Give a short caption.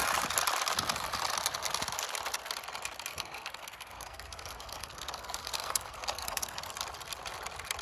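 Toy RC monster truck's small electric motor and gears whirring as it drives over loose gravel, its tyres crunching the stones.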